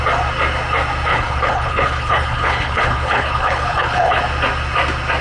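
HO scale model freight train rolling past, a steady low hum with a regular clicking about three times a second as the cars pass over the track.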